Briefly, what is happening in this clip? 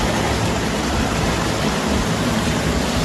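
Water rushing steadily down a concrete farm drainage ditch.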